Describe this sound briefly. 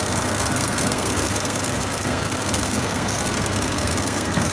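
Electric arc welding on steel plate.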